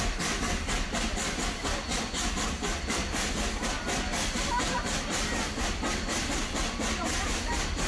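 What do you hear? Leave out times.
Narrow-gauge steam train running along the track, heard from an open passenger car: a steady clatter of wheels on rails over a low rumble, with the hiss of the steam locomotive.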